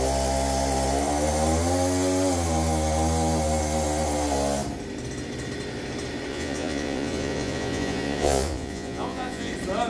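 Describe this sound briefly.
Small two-stroke brushcutter engine, mounted on a bicycle with its drive shaft pressed against the rear tyre as a friction drive, running while being tested for slip. The throttle is worked up and down.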